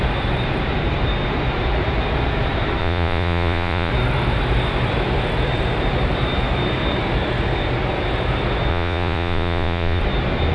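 Jet airliner engines, a steady, continuous roar with no clear rise or fall.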